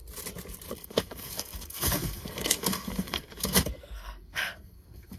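Rummaging by hand through a car's centre-console compartment: items rustling, clicking and knocking against each other in an irregular patter, thinning out near the end.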